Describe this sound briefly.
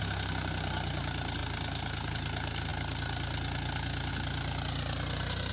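Powertrac Euro 50 tractor's diesel engine running steadily under load while it drives a rotavator through wet paddy-field mud.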